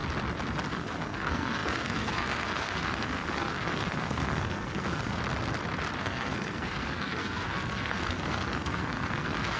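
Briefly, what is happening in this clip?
Steady rushing noise from a moving boat: wind buffeting the microphone and water rushing past the hull.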